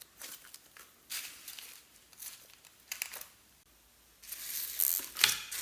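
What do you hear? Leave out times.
Slime being squished and kneaded by hand into foam beads and sprinkles, giving a steady crackle with many sharp pops and clicks.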